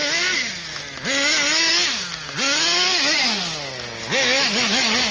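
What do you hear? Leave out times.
Kyosho Nitro Tracker RC truck's small two-stroke nitro engine revving up and down in quick throttle bursts as it is driven.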